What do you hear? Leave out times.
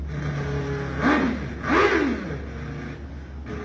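A man imitating a Suzuki Hayabusa motorcycle engine with his mouth, hands cupped around it. A held engine note breaks into a run of short revs that rise and fall in pitch.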